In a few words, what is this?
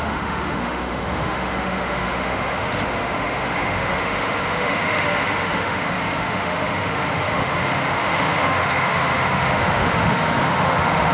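log truck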